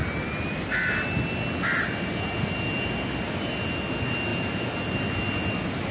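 Outdoor port-yard ambience: a steady low rushing rumble with a thin high whine that slowly rises in pitch and then holds steady. Two short crow caws cut through about one and two seconds in.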